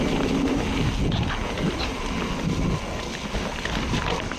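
Mountain bike riding a wet, rooty trail: wind buffets the camera's microphone over the rumble of tyres on wet dirt. Scattered sharp clicks and knocks come from the bike rattling over roots, the loudest about four seconds in.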